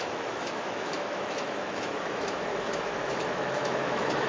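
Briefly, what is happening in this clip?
A Fiat 500 car drives past close by.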